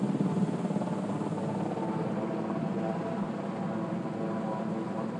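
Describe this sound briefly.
A steady, low mechanical drone with faint engine-like tones running through it and no distinct knocks or changes.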